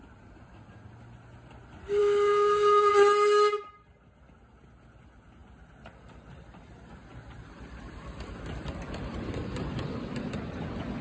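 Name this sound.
steam locomotive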